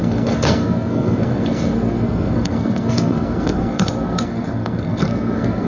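Scattered clicks and light knocks from handling metal parts on the opened steel back chassis of an LED TV, the sharpest about half a second in and a few smaller ones later, over a steady background hum.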